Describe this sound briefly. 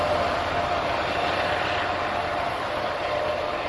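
Loaded coal train rolling past: hopper car wheels rumbling on the rails along with the diesel locomotives, with a steady whining tone over the rumble.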